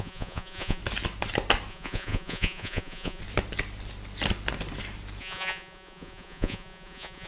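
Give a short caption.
A deck of oracle cards being shuffled by hand.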